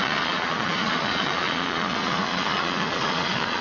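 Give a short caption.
Florida East Coast Railway freight train's cars rolling past in a steady rumble of steel wheels on rail, with faint clicks and a few short, high wheel squeals now and then.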